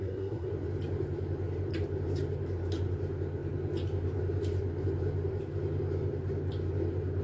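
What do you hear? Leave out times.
A steady low background hum, with about ten faint, sharp clicks and smacks scattered through it from peeling and eating citrus segments.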